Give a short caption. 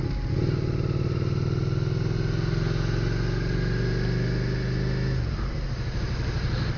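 Motorcycle engine running under way, heard on board the bike.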